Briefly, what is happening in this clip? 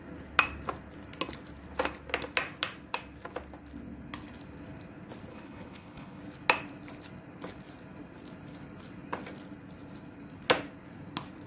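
Plastic spoon stirring and mashing ground pork in a ceramic bowl to mix in its seasonings.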